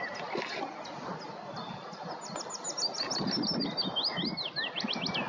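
Willow warbler singing: one phrase of quick high notes that drift downward in pitch, starting about two and a half seconds in and lasting nearly three seconds. A few softer bird notes come before it, and there are some low knocks underneath.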